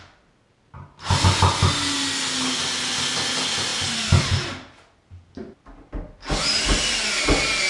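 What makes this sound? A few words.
cordless drill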